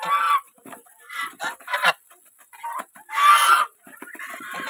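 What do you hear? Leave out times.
A flock of domestic geese calling while they feed, with short calls and honks coming irregularly and overlapping.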